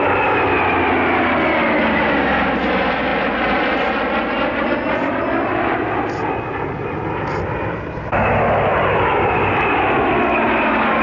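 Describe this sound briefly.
Jet engines of two Navy F-18s flying in formation with an F4U Corsair, passing overhead.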